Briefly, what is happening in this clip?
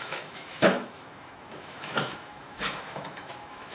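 Cardboard shipping box being opened by hand: its flaps are pulled back and the cardboard rubs and scrapes. The sounds come in a series of short scrapes and knocks.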